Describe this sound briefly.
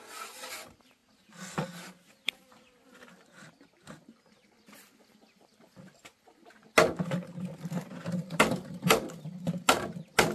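Machete blows on green bamboo poles.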